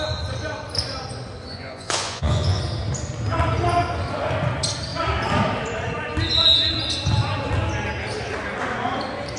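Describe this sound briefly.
Basketball game on a hardwood gym floor: a ball dribbling with repeated sharp bounces, sneakers squeaking briefly a few times, and players shouting to each other, all echoing in the large hall.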